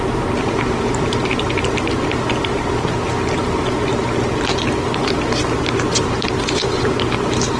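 Two cats licking puree treat from a squeeze tube: a run of small, wet lapping clicks and smacks that grow busier past the middle, with a few sharper smacks standing out.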